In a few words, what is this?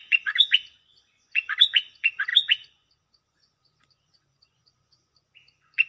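bulbul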